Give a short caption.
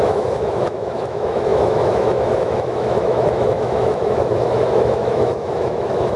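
Steady rumble of a large container ship's engine passing close by in the canal, with a train crossing the steel truss railway bridge above and wind buffeting the microphone. The level stays even throughout, with a low, steady hum under the noise.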